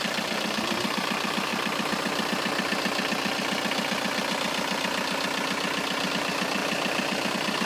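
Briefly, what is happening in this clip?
Car engine idling steadily, its level rising and falling, with a few sharp knocks scattered through.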